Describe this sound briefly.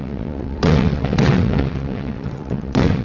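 Aerial firework shells bursting in quick succession, their booms over a dense crackling hiss.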